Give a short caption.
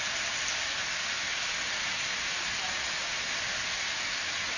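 Whole fish and chopped vegetables frying in hot oil in a pan.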